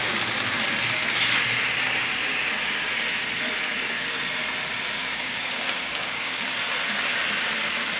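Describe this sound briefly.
N scale model train rolling along the track: a steady hissing rattle of small wheels on rail.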